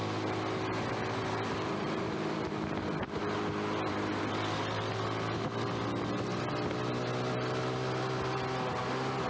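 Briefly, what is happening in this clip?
Yamaha underbone motorcycle's single-cylinder engine running at a steady cruise, heard from the rider's seat, its note shifting only slightly in pitch, over a steady rush of wind and road noise.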